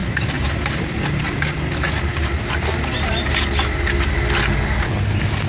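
Wet cement mortar being scooped and pressed by hand onto the inside wall of a cement pot: irregular wet slaps, clicks and scrapes. A steady low rumble runs underneath.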